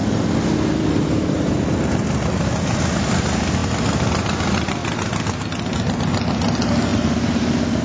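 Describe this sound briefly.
A long procession of large touring motorcycles riding past one after another, a steady loud engine rumble with brief lulls between groups of bikes.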